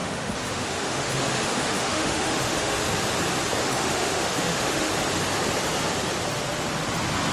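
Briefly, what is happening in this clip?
Fast mountain stream rushing over rocks: a steady, even rush of water.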